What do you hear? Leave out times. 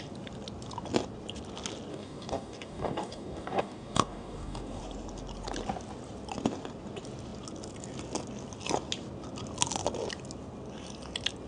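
Close-miked chewing and biting of crispy fried boneless chicken feet.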